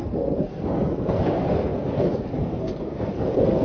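Wind buffeting the microphone in a gusty low rumble. The microphone's wind buffer is fitted wrong, so the gusts come through strongly.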